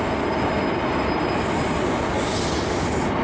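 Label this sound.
train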